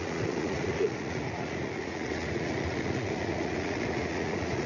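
Water rushing steadily over the rock spillway of an overflowing reservoir, an even, loud rush of noise, with a brief knock about a second in.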